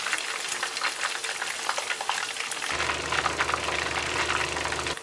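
Potato-starch-battered chicken pieces deep-frying in a steel pan of hot oil, a dense steady crackle and bubbling. About two and a half seconds in, a steady low hum joins the frying and stops shortly before the end.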